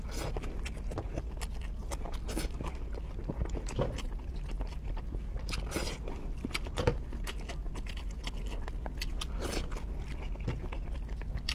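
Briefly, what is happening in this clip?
Close-miked eating sounds: cooked prawn shells cracking and crackling as they are peeled by hand, with biting and wet chewing.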